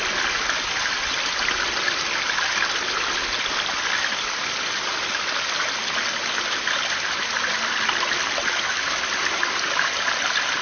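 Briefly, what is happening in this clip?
Small rocky creek running and splashing over stones: a steady rushing hiss.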